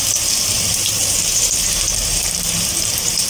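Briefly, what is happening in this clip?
Crushed skin-on garlic with chillies and curry leaves frying in a little coconut oil: a steady sizzle with fine crackles.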